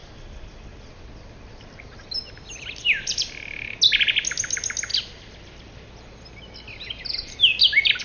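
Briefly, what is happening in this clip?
Songbirds singing.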